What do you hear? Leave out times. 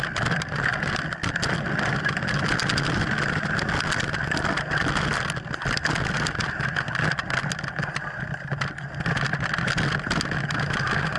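Mountain bike riding fast down a rough dirt trail, heard from a camera mounted on the bike: a steady rumble of wind and tyre noise with constant rattling clicks as the bike jolts over roots and rocks.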